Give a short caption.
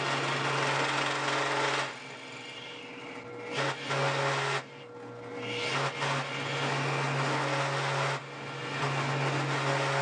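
Drill press running while a chisel-ground nail cuts an O-ring groove into a spinning cast fiberglass-resin piston: the tool scrapes and chatters in four loud spells, easing off between them, over the steady hum of the motor. The chatter comes from the slanted nail edge wedging into and binding in the resin.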